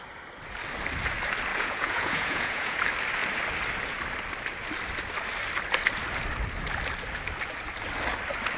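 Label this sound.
water waves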